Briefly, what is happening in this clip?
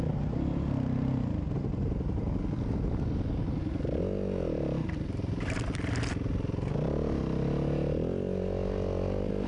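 Yamaha WR250F dirt bike's single-cylinder four-stroke engine running while being ridden, its pitch rising and falling over and over with throttle and gear changes.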